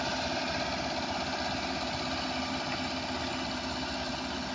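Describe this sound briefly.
Diesel engine of a single-drum road roller running steadily as the roller compacts a gravel road base, growing gradually fainter as it drives away.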